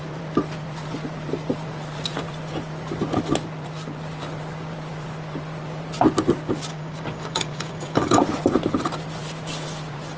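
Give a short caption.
Workbench handling sounds: light taps, scrapes and clicks of tools and parts.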